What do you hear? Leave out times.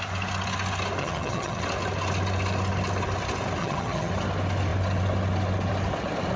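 Kubota DC70 rice combine harvester's diesel engine and threshing gear running as it cuts flattened rice.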